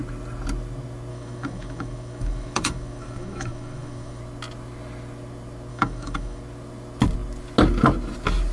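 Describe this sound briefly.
Scattered light clicks and taps of tweezers and a soldering iron against a circuit board and bench while surface-mount electrolytic capacitors are hand-soldered.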